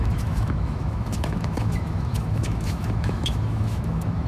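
Tennis rally on a hard court: the ball struck by rackets and bouncing as a few sharp pops, the loudest about one and a half seconds in, with players' footsteps and shoe scuffs over a steady low background rumble.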